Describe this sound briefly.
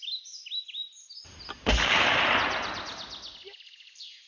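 Birds chirping in quick repeated downward notes.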